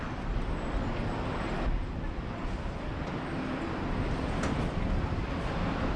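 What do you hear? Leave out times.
Wind buffeting the camera microphone in an uneven low rumble, with distant voices of players and spectators calling out across the field.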